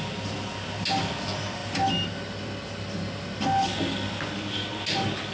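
Bobase BK-400 Crystal chemistry analyzer running, its internal mechanisms clicking sharply three times over a steady low hum.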